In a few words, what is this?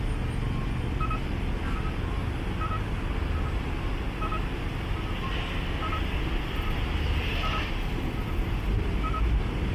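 street traffic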